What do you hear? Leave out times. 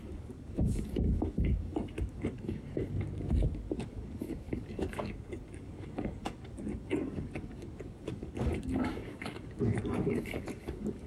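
A person biting into a soft-bread ham and cheese sandwich and chewing it close to the microphone: irregular small smacks and mouth clicks.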